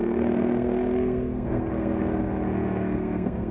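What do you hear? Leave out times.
Ducati Monster 1200R's L-twin engine running through an SC Project exhaust at highway cruising speed, heard from the rider's seat with wind rushing over the microphone.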